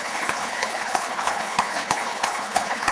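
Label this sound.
audience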